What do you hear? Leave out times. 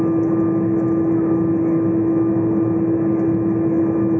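Steady cabin noise inside an Airbus A320 taxiing on the ground: an even rushing sound with a constant hum held throughout.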